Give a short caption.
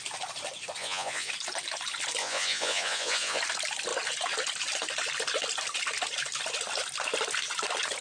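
Water trickling and splashing steadily into a small fish pond.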